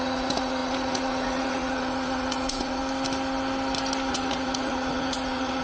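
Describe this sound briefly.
Oil-free hot-air popcorn maker running with a steady motor-and-fan hum while the kernels inside pop.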